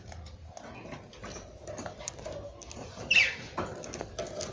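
Budgerigars nibbling and pulling at fresh seeding grass: a scatter of small beak clicks and grass rustles, with one louder sharp sound about three seconds in.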